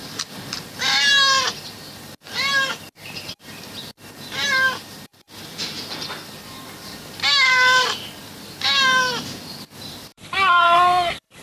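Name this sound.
cat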